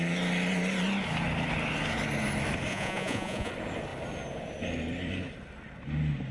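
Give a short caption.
Off-road rally car's engine being driven hard on gravel: the revs climb and drop back again and again as it changes gear.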